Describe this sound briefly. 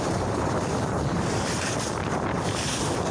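Wind buffeting a phone's microphone during a fast downhill ski run, a steady rushing roar.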